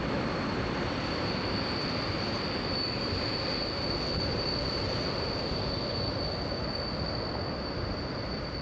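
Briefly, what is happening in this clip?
Freight train of tank wagons rolling along.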